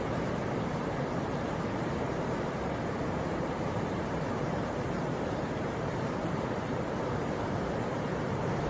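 Steady rushing of whitewater river rapids, an even noise with no breaks.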